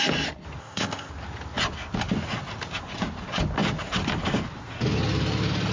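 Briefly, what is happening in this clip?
Cordless power drill fastening a mirror bracket to a golf cart's roof frame. It gives a few short trigger blips.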